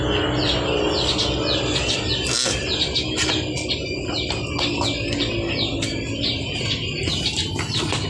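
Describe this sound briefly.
Farmyard birds calling: a rooster crowing and chickens clucking, with small birds chirping throughout.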